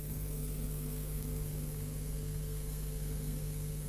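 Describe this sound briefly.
Steady low electrical hum made of several fixed tones, with a faint high hiss over it and nothing else.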